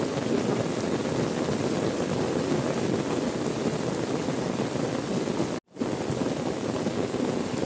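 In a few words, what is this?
rain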